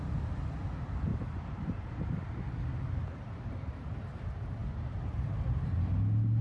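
Cars driving past on the road, a steady mix of engines and tyres. About six seconds in, a louder engine comes in close with a low drone, its pitch slowly rising.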